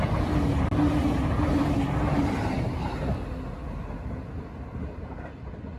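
A JR E257 series limited-express electric train passing through a station at speed: a loud rush of wheels on rail with a steady hum for the first two or three seconds, then fading as the last car goes by and the train draws away.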